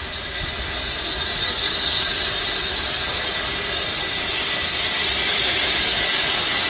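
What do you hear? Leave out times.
BR Standard Class 9F steam locomotive 92134 running past with its train of Mk1 carriages.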